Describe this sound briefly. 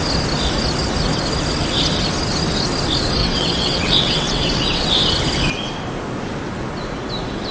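Outdoor ambience: small birds chirping over a steady hiss.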